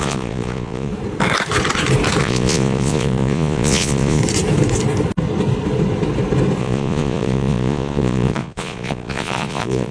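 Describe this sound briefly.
Hands handling cosmetics packaging: cardboard boxes and plastic blister packs crinkling, tapping and clicking in scattered clusters over a steady low rumble.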